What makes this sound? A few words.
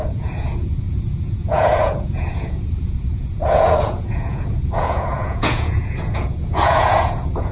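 breathing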